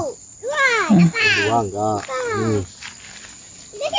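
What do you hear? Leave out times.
Voices talking in words not made out, over a steady high-pitched drone of insects.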